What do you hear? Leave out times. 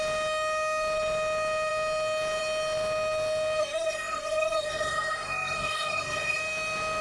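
Tornado warning siren holding one steady wailing tone, boosted to the point of harsh clipping distortion and extremely loud.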